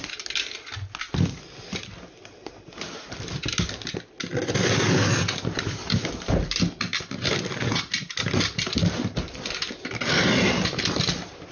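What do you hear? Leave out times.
Cardboard parcel being handled while its packing tape is slit and torn open with a utility knife: irregular scraping, crinkling and tearing.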